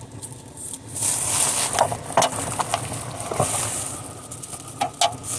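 Close-up eating sounds from a burrito bowl: chewing and rustling, with a few sharp clicks and smacks, two of them near the end.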